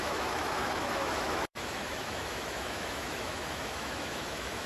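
Steady heavy rain. It cuts out for an instant under two seconds in, then carries on slightly quieter.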